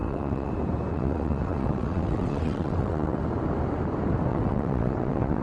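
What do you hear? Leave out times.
Steady road noise from a moving vehicle: engine hum and wind rushing over the microphone.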